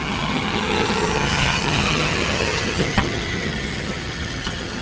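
Dacia Sandero's engine running as the car pulls up and slows to a stop. The sound swells and rises in pitch, then falls. Two sharp clicks come about three seconds in as the driver's door opens, and the engine then idles low.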